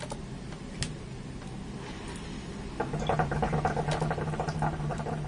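Hookah water bowl bubbling in a rapid burble as smoke is drawn through the hose, starting about two and a half seconds in and stopping about three seconds later.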